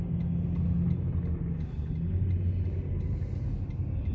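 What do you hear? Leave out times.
Car cabin noise while driving.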